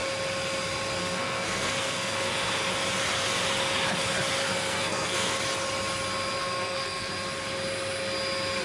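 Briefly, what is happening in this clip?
Home-built CNC mill's spindle, a multicopter brushless motor, spinning up to a steady high whine and running at constant speed while the machine engraves.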